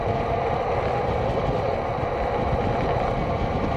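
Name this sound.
bicycle riding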